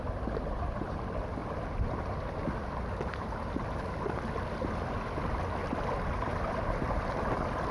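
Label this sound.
stream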